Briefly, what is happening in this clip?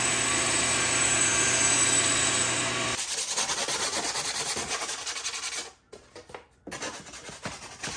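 Workshop sounds of wood being worked and handled: scraping, rubbing and knocks.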